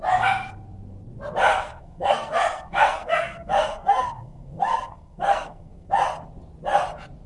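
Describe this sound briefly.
A dog barking.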